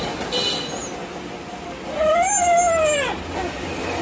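A dog whining in excited greeting: one long, high cry about two seconds in that rises and then falls in pitch.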